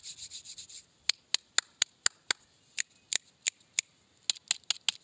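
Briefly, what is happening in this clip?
Close-up handling of a plastic snack wrapper. First a run of sharp, separate taps and clicks.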